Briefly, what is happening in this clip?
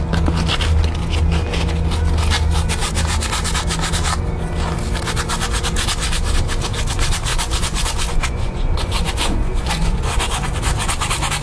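Sandpaper rubbed rapidly back and forth over rusty metal.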